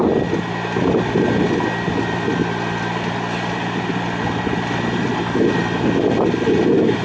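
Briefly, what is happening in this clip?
Ride-on rice transplanter's engine running close by, its pitch shifting a few times.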